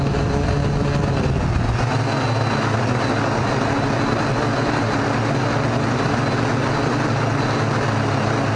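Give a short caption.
Drone motors and propellers running loud and close, heard from the drone's own camera, a steady whine that shifts in pitch several times as the drone manoeuvres.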